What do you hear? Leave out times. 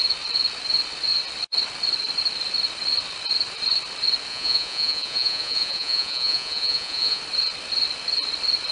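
Crickets chirping steadily at night: a high, evenly pulsing chirp that keeps on without a break.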